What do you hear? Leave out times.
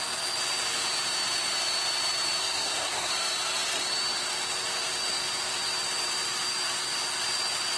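Festool Domino joiner running steadily with a high whine while cutting mortises into the edge of a hardwood panel.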